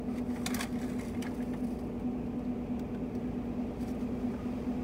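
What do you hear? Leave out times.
Steady mechanical hum inside a parked truck's cab, with one strong even tone, from the vehicle's running engine or ventilation.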